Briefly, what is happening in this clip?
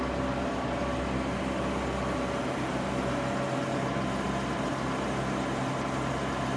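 A 1993 Sanden 851 six-color web offset press running: a steady mechanical drone with several constant hum tones.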